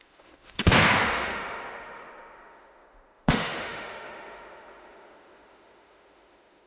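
Two homemade aerial ball shells bursting: two sharp bangs about two and a half seconds apart, each followed by a long fading echo.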